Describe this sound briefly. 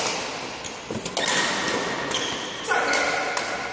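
Badminton rally in a large indoor hall: repeated sharp racket strikes on the shuttlecock and footfalls, mixed with short high squeaks of court shoes on the floor.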